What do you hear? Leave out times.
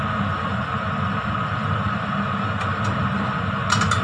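A steady whirring hum.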